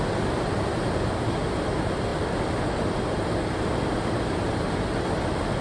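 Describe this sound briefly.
Car-factory ambience: a steady, even rush of noise with no distinct events.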